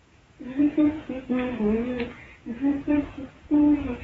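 A young woman humming a tune without words, in short phrases with small rises and falls in pitch, starting about half a second in.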